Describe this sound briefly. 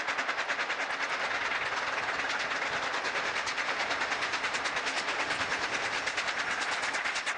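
Steam locomotive working hard upgrade.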